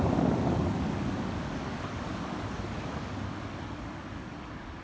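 Show fountain's water jets crashing back into the lake as a rushing noise that fades away steadily as the jets die down into mist.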